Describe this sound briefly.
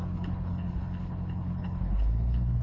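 Car engine heard from inside the cabin, idling steadily.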